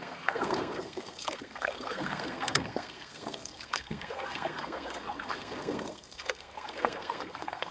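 Water lapping and sloshing against a kayak's hull on calm water, with small irregular clicks and ticks throughout, the sharpest about two and a half seconds in.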